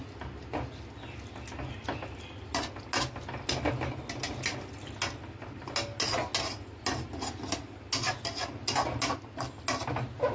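Metal spoon clinking and scraping against a metal kadhai while stirring vermicelli and vegetables in water, in many irregular clinks.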